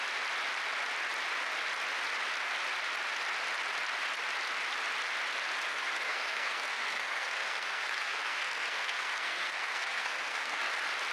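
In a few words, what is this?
applause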